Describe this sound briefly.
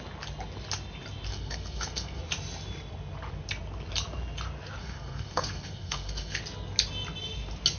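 Close-miked eating of pasta: wet chewing and mouth clicks.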